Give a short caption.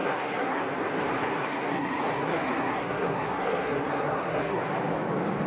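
A formation of Aermacchi MB-339 jet trainers, each with a single Rolls-Royce Viper turbojet, flying past. Their jet noise is a loud, steady rush.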